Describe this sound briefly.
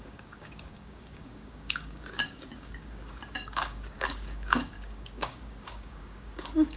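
A person chewing food.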